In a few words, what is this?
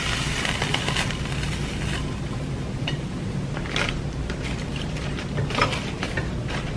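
frying pan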